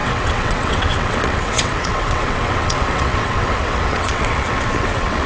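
Steady low rumbling background noise with a few faint light clicks.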